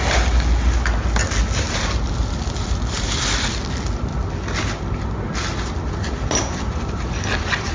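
Crinkling and rustling of a plastic bubble-wrap sleeve as a handheld microphone is unwrapped, with scattered handling clicks and one sharper click about two-thirds of the way through.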